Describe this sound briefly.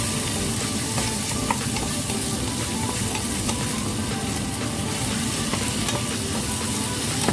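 Sliced beef and white onion sizzling steadily in hot oil in a pan, with a few light ticks of the utensil stirring them.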